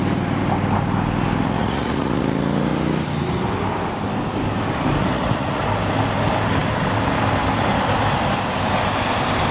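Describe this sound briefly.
Diesel engine of a semi tractor-trailer running as the rig pulls slowly through a roundabout.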